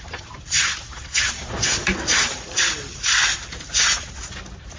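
Footsteps scuffing across a gritty concrete slab, about two steps a second, as workers walk carrying steel rebar cages.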